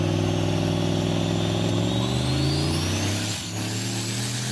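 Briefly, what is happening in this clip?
Single-turbo 5.3-litre LS V8 idling.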